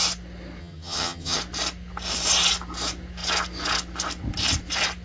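WD-40 aerosol can sprayed in a rapid series of short hissing squirts, one longer squirt about two seconds in, working penetrating oil into a corroded recoil starter.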